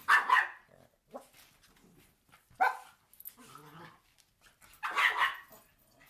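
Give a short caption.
Small Rat Terriers barking in short bursts while they play-fight.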